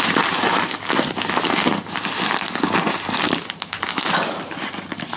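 Padded mailing envelopes, a white plastic mailer and a yellow paper one, crinkling and rustling as they are handled, with sharper crackles about three and a half seconds in.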